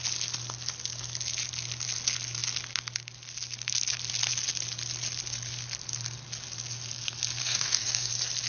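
Plastic shrink-wrap crinkling and tearing as it is peeled off a DVD case, a dense run of crackles and small snaps.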